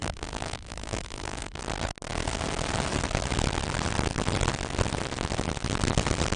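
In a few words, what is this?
distorted audio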